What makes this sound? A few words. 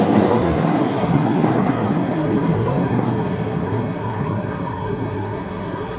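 train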